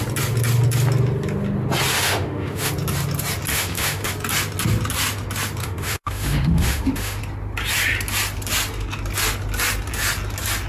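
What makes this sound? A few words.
scrubbing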